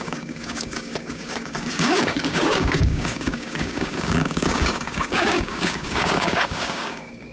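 Zipper on the front pocket of a 5.11 Tactical Moab 6 nylon sling bag being pulled open in a few rasping strokes, with the fabric rustling as the pocket is handled.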